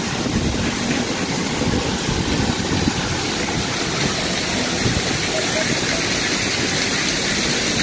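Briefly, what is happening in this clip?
Steady rushing hiss of wind on the microphone.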